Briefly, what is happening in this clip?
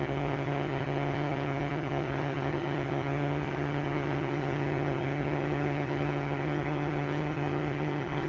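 Steady mechanical hum from an unseen motor, holding several fixed tones without change, with a few faint ticks over it.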